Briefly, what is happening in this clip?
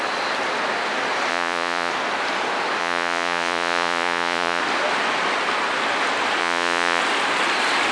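Köprüçay River rushing through rapids, a steady rush of white water.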